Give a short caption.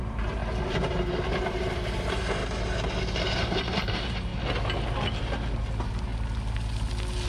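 2021 John Deere 35G mini excavator's diesel engine running steadily while the bucket digs into a pile of gravelly soil.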